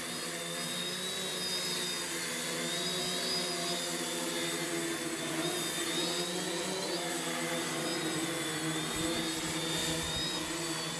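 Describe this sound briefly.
Waterproof AquaCopter quadcopter hovering in wind and rain: the steady buzz of its motors and propellers, its pitch wavering as the motors speed up and slow down, over a hiss of wind and rain.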